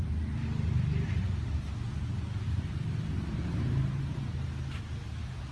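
A car engine running at low revs, a steady low rumble that swells slightly a little after half a second in and again about three and a half seconds in.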